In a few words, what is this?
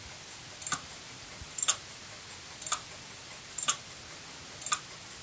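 clock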